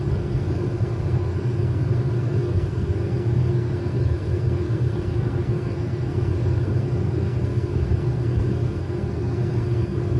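A steady mechanical hum: a constant low rumble with a few unchanging tones over it.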